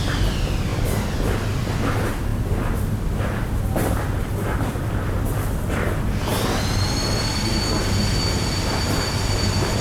Rue de Fürstenberg, Paris, France - In the Garden at the Delacroix Museum
Recorded while sitting and sketching in the garden of the Musée National Eugène-Delacroix in Paris. This was where French painter Eugène Delacroix lived from 1858 to 1863.